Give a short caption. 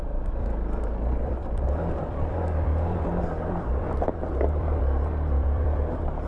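Motorcycle engine running under load while climbing a rocky dirt trail, a steady low rumble that swells and eases. Faint ticks of stones are scattered through it.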